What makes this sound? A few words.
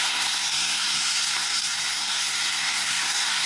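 frying pan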